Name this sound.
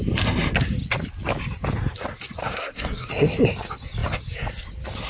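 footsteps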